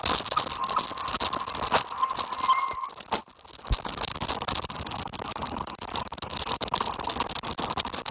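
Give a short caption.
A vehicle coming down a rough dirt trail: a steady running drone under frequent sharp knocks and rattles as it jolts over rocks and ruts.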